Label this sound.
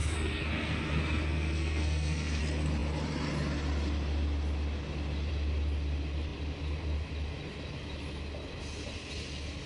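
passenger train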